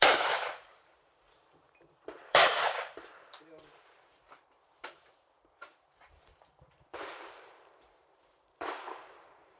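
Two loud shotgun shots about two seconds apart from a side-by-side hammer shotgun, each with a ringing tail, followed by light metallic clicks of the gun being handled. Later come two quieter shots from farther off.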